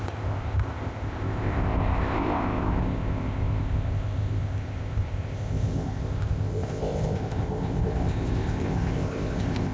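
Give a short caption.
Road traffic: a steady hum of passing vehicles.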